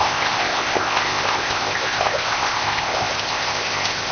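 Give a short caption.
Steady rushing of flowing creek water.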